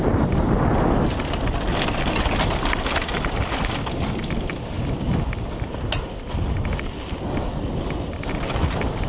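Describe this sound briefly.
Wind buffeting the camera microphone as a mountain bike descends a dry dirt singletrack at speed, with tyres rolling over loose dirt and scattered knocks and rattles from the bike over bumps.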